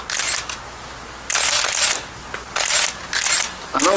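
Still cameras taking photographs: four short mechanical whirs, typical of film being wound on by a motor winder after each shot.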